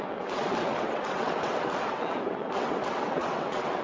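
New Year's Eve fireworks: a dense, unbroken barrage of bangs and crackles from many rockets and firecrackers going off at once. The reports overlap so closely that they merge into a steady din.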